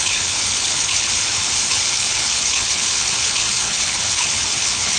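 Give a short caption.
Impact-type rain gun sprinkler running.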